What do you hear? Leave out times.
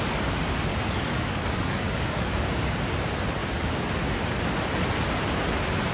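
Whitewater of a large, fast river surging through a narrow rock gorge: a loud, steady rush of water.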